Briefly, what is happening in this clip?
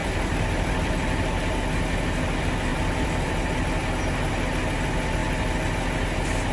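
Car transporter truck's diesel engine running steadily while its hydraulics move a loading deck.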